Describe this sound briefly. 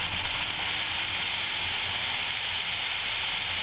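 2014 Ford Focus ST's 2.0-litre turbocharged four-cylinder engine running under load on a soaked track, with a steady hiss of tyre spray and rain.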